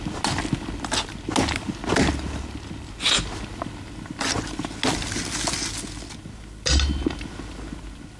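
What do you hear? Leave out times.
A butcher's knife hacking and cutting through a raw carcass's ribs and meat.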